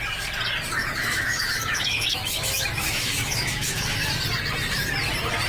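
Caged songbirds chirping and calling, a scatter of short squeaky notes with a brief chattering rattle about half a second in, over a low steady hum.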